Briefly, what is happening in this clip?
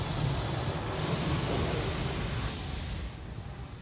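Water jets of an automatic car wash spraying over the car, heard from inside the cabin.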